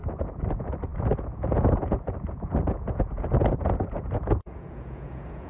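Hurricane-force wind buffeting the microphone in loud, irregular gusts. About four seconds in it cuts off abruptly to a quieter, steady rush of wind.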